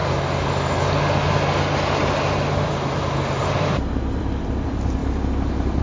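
Komatsu PC410LC excavator's diesel engine running steadily, with a thin high whine over it. About four seconds in the sound changes suddenly to a quieter, lower hum of the same running machine.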